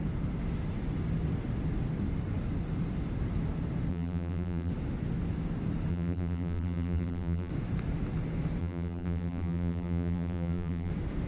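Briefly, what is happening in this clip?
Steady low drone of the ferry Shin Ishikari under way: an even rumble with a constant hum from the ship's engines.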